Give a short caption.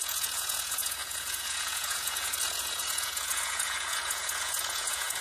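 Lightsaber sound font playing from the Proffieboard-driven NeoPixel saber's speaker: the ignited blade's steady hum with a fine crackle running through it.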